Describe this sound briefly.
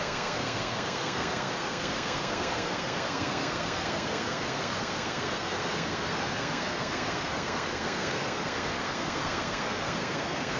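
Whitewater of a mountain creek rushing over boulders, a steady rush of water.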